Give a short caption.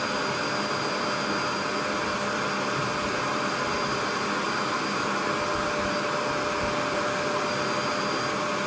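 Portable upholstery spot cleaner running steadily: its suction motor drones with one steady tone over a hiss, and the hand nozzle on the hose draws the cleaning liquid back out of the recliner's fabric.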